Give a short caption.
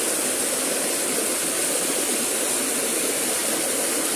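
Small stream spilling over rocks into a pool: a steady rush of water.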